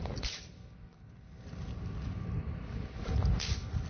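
Two Comet Teufelstanz bang snaps (Knallerbsen) thrown down one at a time, each giving a single sharp crack on impact: one about half a second in, the other about three seconds later.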